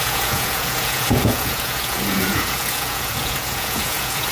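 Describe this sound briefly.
Squirrel and vegetable soup sizzling in a hot cast-iron skillet, a steady hiss.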